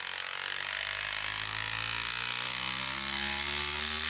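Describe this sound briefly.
Two JBL TI-100 5.25-inch woofers with worn, torn foam surrounds, driven in free air by a low bass test tone.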